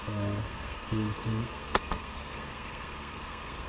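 Two sharp clicks about two seconds in, a fifth of a second apart, after a few short phrases from a man's voice. A steady faint hiss with a thin high whine runs underneath.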